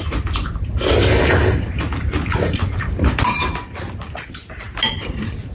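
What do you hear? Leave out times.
Metal spoons clicking and scraping against bowls as two people eat.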